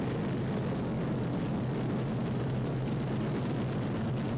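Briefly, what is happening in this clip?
Multi-engine propeller bomber formation droning in flight.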